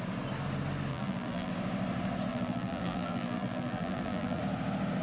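Toyota 4x4 truck's engine running at low revs as it crawls over rocks. The pitch steps up a little about a second in, then holds steady.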